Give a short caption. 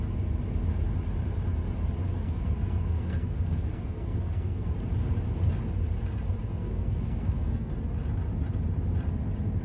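On-board sound of a Scania N230UD OmniCity bus under way: its Scania DC9 five-cylinder diesel runs with a steady low drone, with road noise and interior rattles over it.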